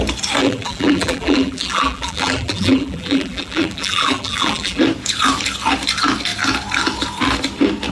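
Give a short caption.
Ice being bitten and chewed close to the microphone.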